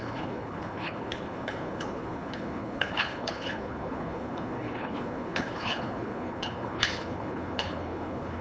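A metal spoon clicking and tapping against a mixing bowl as thick cake batter is scraped out into a cake tin. The light clicks come irregularly over a steady low hiss, and the sharpest are about three and six and a half seconds in.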